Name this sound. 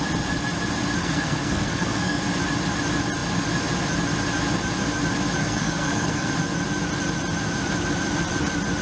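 truck engine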